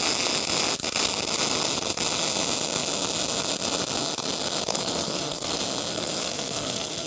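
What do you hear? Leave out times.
Wire-feed welder laying a continuous bead, welding a steel hub to a steel plate.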